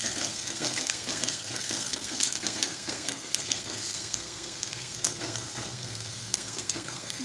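Chopped onion sizzling steadily as it fries in hot oil over a high gas flame in an aluminium kadai. A spoon stirring through it gives scattered scrapes and light clicks against the pan.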